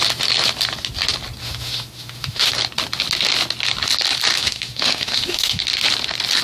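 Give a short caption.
Plastic crinkling and crackling as the thin plastic sleeve of an MRE flameless ration heater is handled and opened to take the foil entrée pouch, going on almost without a break with a few short lulls.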